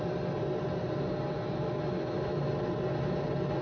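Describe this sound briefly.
Shop vac running steadily, blowing air through a PVC confetti cannon: a rush of air with a steady whine.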